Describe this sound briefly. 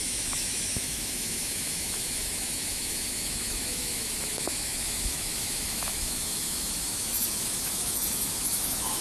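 Steady, even outdoor hiss with no distinct source.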